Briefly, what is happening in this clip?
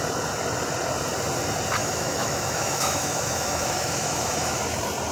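Steady hiss of background noise.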